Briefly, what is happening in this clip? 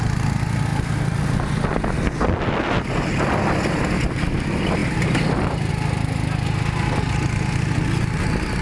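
Go-kart's small engine running steadily at speed under load, with wind and rushing noise over it as the kart laps the track.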